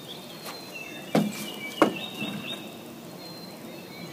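Two dull knocks about two-thirds of a second apart: a long stick held crosswise in a dog's mouth bumping against the railing posts of a narrow wooden footbridge. Faint birdsong in the background.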